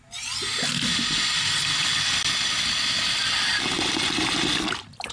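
Tap water pouring in a steady stream into a stainless steel bowl of dried laksa noodles to soak them. The flow stops about four and a half seconds in, leaving a few drips and splashes.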